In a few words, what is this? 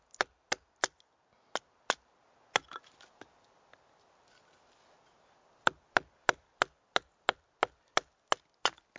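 batoning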